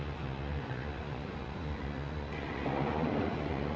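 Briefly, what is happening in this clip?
Steady low rumbling drone of a running vehicle.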